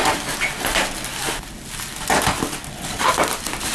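Plastic bubble wrap crinkling and tearing in several short bursts as it is slit with a folding knife and pulled apart by hand.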